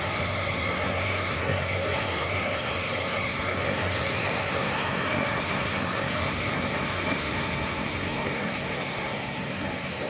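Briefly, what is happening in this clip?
Forklift engine running steadily.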